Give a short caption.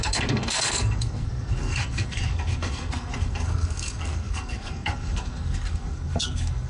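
Hand socket ratchet loosening a 12 mm hood-hinge bolt, its pawl clicking in runs.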